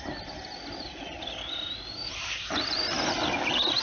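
High-pitched whine of an RC truck's brushless electric motor (HPI 4000kv in an Arrma Senton 4x4), rising and falling in pitch with the throttle, with drivetrain and tyre noise on grass. It grows louder over the last second and a half as the truck drives up close, and the whine climbs sharply near the end.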